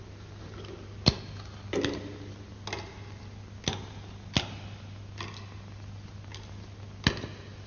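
A series of sharp, separate knocks at uneven intervals of about one a second, the loudest a little over a second in and near the end, over a steady low hum.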